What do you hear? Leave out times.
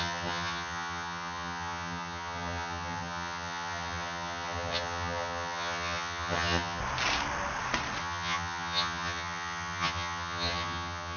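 A steady low hum under outdoor background noise, with scattered light clicks and knocks.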